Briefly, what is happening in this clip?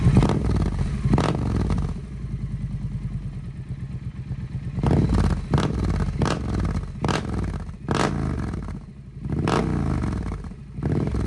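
Triumph Speed Twin 1200 parallel-twin engine idling through a Zard 2-into-1 full-system exhaust, its throttle blipped about a dozen times, each rev rising and falling quickly.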